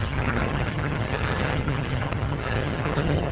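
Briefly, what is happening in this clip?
Mountain bike ridden fast down a dirt trail: wind buffeting the microphone over the rumble of the tyres, with many short rattles and clacks from the bike.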